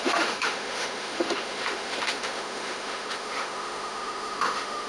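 Four-week-old German Shepherd puppies playing: light, irregular taps and scuffs of paws and claws, with a few sharper clicks, the loudest about a third of a second in and another near the end.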